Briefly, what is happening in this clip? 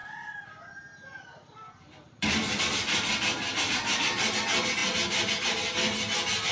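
Harsh, steady scraping of a rusty steel roof truss being cleaned.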